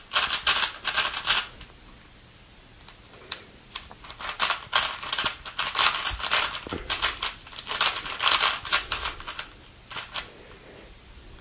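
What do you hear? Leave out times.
A brand-new YJ Guansu 4x4 speedcube being turned by hand, its plastic layers clicking and clattering in quick bursts of turning with short pauses between them.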